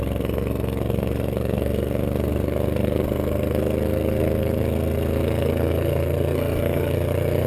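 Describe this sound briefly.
Ford F-150's 5.4-litre V8 running through straight-piped 2.25-inch true dual exhaust with no mufflers, heard right at the tailpipe while driving.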